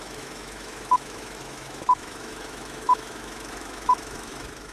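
Film-leader countdown beeps: a short high beep once a second, starting about a second in, over the steady whirring clatter of a film projector.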